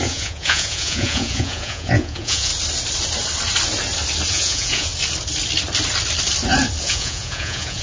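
Water spraying from a hose onto a concrete pen floor and pigs: a hiss that gets much louder about two and a half seconds in. Pigs give a few short calls over it.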